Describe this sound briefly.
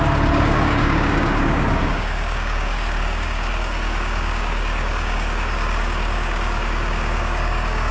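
Valtra N123 tractor's four-cylinder diesel engine under load, driving through deep snow.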